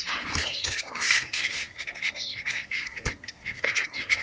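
Pencil writing on paper: short, irregular scratching strokes of the lead as words are written by hand, with a light tick about three seconds in.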